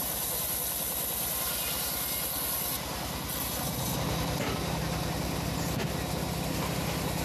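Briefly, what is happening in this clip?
Homemade bandsaw mill ripping a slab off a teak log: the blade hisses through the wood over the machine's steady drone.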